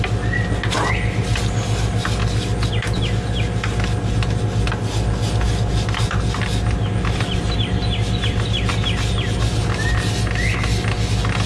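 A brush scratching and dabbing as it works resin into fiberglass mat, with a few sharp taps, over a steady low hum. Birds chirp in the background, with a quick run of short falling chirps in the middle.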